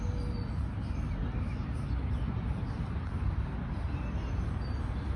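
Outdoor ambience: a steady low rumble with a few faint, short bird chirps scattered through it.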